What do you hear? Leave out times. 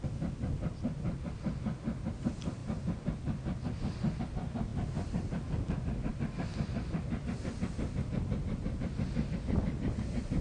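Steam locomotive hauling a train of coaches, puffing away steadily in a rapid, even beat.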